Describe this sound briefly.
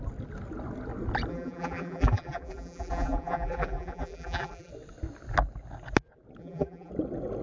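Underwater breathing of a scuba diver on an open-circuit regulator.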